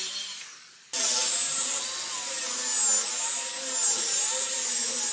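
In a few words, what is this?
angle grinder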